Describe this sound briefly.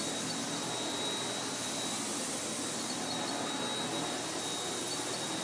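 Panasonic MC-UG223 bagged upright vacuum cleaner running steadily while pushed over carpet: a constant rush of suction with a thin, steady high motor whine.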